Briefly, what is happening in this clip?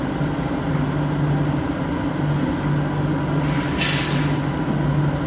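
Probat Probatone P12 coffee roaster running with a steady mechanical hum.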